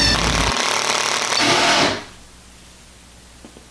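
Power drill driving a screw through a black-painted flat steel bracket into the top of a wall, running for about two seconds and then stopping sharply, followed by faint room tone.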